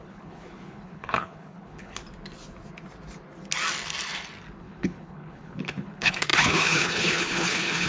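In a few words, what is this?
electric screwdriver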